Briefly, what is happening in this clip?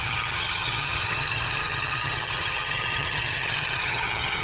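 Farm tractor's diesel engine running while pulling a disc harrow through a ploughed field. It grows steadily louder as the tractor comes close.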